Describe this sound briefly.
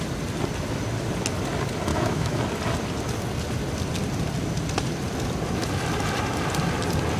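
Bonfire burning: a steady hiss of flames with scattered sharp crackles and pops.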